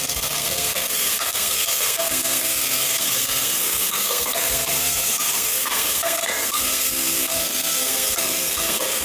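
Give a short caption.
Sliced onions sizzling as they fry in hot oil in an aluminium pressure cooker, stirred with a slotted metal ladle. The sizzle is a steady hiss, broken by frequent clicks and scrapes of the ladle against the pot.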